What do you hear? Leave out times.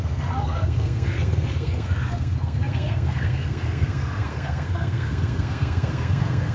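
Small motorbike and scooter engines running at low speed close by, a steady low rumble, mixed with the scattered voices of many people talking.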